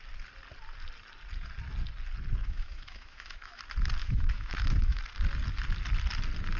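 Gusty wind buffeting the microphone, over a steady rustling whir from a field of many plastic and foil pinwheels spinning in the breeze. The wind gusts much harder about three and a half seconds in.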